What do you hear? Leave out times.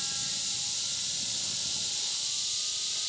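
Nitro-engined Align T-Rex 600 RC helicopter in flight overhead: a steady high engine and rotor note over a strong hiss. Its pitch shifts a little as it manoeuvres.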